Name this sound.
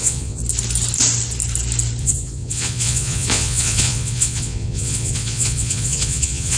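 cat toy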